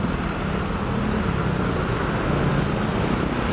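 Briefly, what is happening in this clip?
Motorcycle engine running steadily at low speed in traffic, heard from the rider's camera, under a steady rushing noise of wind and road on the microphone.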